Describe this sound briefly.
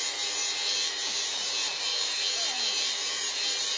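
Electric power tool cutting metal, running steadily under load with a loud hiss.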